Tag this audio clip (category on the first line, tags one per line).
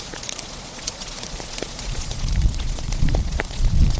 Soundscapes > Nature
Storm
Lightning
Thunderstorm
Weather
Rain
Thunder